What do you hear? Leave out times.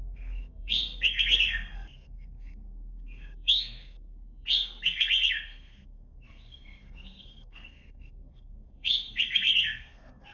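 Red-whiskered bulbul singing.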